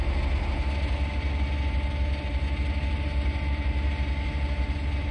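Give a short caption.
Boeing 737-800's CFM56 jet engines at taxi idle: a steady low drone with a constant thin whine above it.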